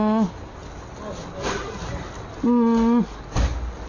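A woman's voice making two short held vowel sounds, each about half a second at a steady pitch, one at the start and one about three seconds in. A brief thump follows near the end.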